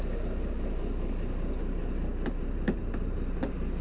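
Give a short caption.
Fishing boat's engine running with a steady low rumble.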